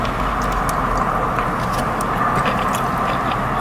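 A person biting into and chewing a foil-wrapped burrito: soft mouth sounds with small scattered clicks over a steady background hum.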